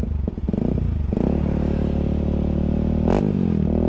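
Yamaha WR155R's single-cylinder engine idling through a Radamel F4-1 aftermarket exhaust, with some clattering in the first second or so and a short blip that lifts and drops the engine note a little over three seconds in.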